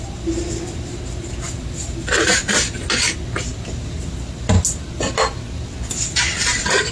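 Spice bottles shaken in short rattling bursts over a glass bowl while seasoning chicken, with a few sharp clicks and one louder knock a little past halfway.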